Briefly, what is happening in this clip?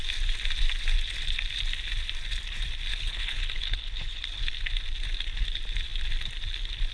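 Mountain bike riding along a leaf-strewn gravel track: a steady hiss of tyres rolling on the surface with many small clicks and rattles from the bike, over a low wind rumble on the microphone.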